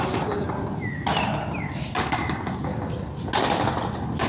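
Frontenis rally: the rubber ball being struck by rackets and cracking off the fronton's front wall and concrete floor, a handful of sharp hits spaced about a second apart, the loudest about three and a half seconds in.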